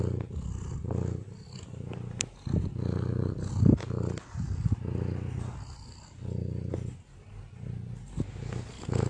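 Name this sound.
cat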